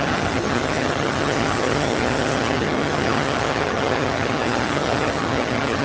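Aerosol spray-paint can hissing in several bursts, the first the longest, over the steady hum of a 3-speed box fan running on its top setting to pull the overspray through the booth's filter.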